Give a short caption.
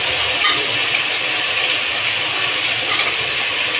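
Onions and ginger-garlic paste sizzling steadily in hot oil in a cooking pot. A spoon stirs and clinks against the pot a few times.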